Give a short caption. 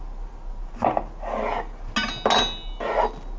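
Chef's knife cutting vegetables on a wooden cutting board.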